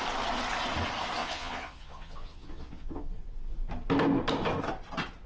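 Water pouring from a plastic bucket into a plastic mixing bucket, the stream tapering off about one and a half seconds in: the mixing water for self-levelling compound. About three and a half seconds in, a few sharp clattering knocks.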